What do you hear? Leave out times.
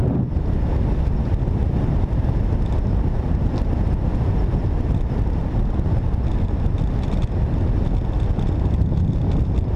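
Wind rushing over the microphone of a camera on a bicycle ridden at speed, a steady low rumble mixed with road noise.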